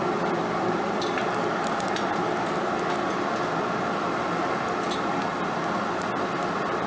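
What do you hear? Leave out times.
Blacksmith's coal forge burning dry whole feed corn under its air blast: a loud, steady rush of air and fire.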